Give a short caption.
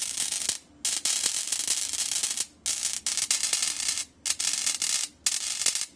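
EDM drill's spark discharge crackling and hissing as its electrode burns out a broken drill bit.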